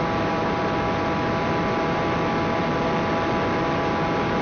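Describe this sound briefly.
Loud wind rush over the onboard microphone of a small electric FPV flying wing in flight.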